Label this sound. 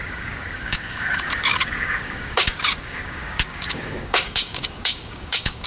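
gunshot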